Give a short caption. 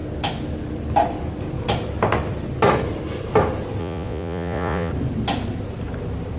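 About a dozen sharp, irregularly spaced clicks and taps as a dismantled plastic potentiometer is handled and touched with multimeter probes, over a low steady hum.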